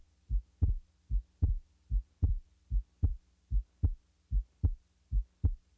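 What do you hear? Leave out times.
Heart sounds of a normal person recorded by auscultation.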